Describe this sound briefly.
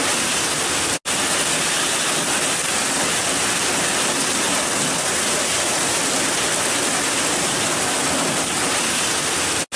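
Heavy rain pouring down steadily, a dense even hiss with no thunder.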